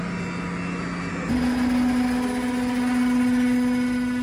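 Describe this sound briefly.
A GFJ-22KW high-speed mixer's 22 kW electric drive running steadily at full speed (60 Hz): a continuous motor hum.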